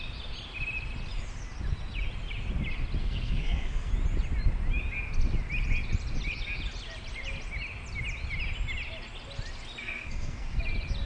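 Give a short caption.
Ravens calling repeatedly in short, rough notes, over a steady low rumble of background noise.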